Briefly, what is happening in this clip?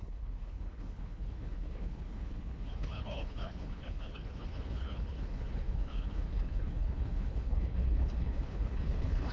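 Diesel-electric locomotives of a CSX intermodal train approaching, a deep engine rumble growing steadily louder as the lead units draw close.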